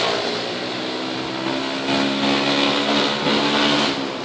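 A small boat's engine running steadily, a hum of several pitches that shifts slightly, over a loud rushing hiss.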